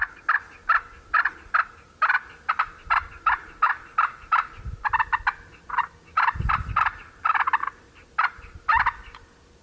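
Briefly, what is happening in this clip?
Hand-held wooden turkey call worked to imitate a wild turkey.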